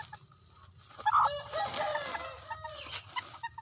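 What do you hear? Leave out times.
Ayam kate bantam chickens in woven plastic sacks.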